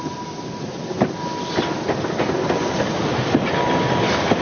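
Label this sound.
steam train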